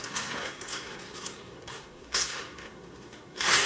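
Vertical blinds being pulled open by hand: the slats clack and rattle against each other as they slide along the track, with scattered clicks at first and a louder, continuous clattering starting near the end.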